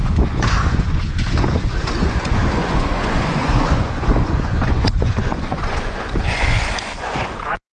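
Wind buffeting a helmet-mounted camera's microphone during a fast mountain-bike descent on a dirt trail, over a steady low rumble from the tyres and frequent knocks and rattles from the bike. The sound cuts off suddenly near the end.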